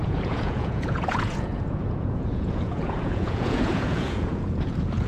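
Small waves lapping on a pebble riverbank under steady wind noise on the microphone, with two brief splashy swishes, one about a second in and one near four seconds in.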